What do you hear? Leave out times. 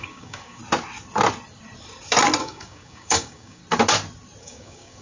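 A DVD being handled and loaded into a DVD player: a series of six or so sharp plastic clicks and clunks.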